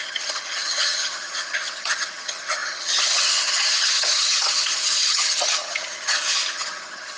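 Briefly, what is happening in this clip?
Journal pages being handled and worked at a craft desk.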